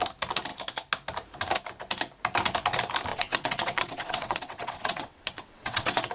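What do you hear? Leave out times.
Fast, continuous typing on a computer keyboard: dense key clicks with a few brief pauses.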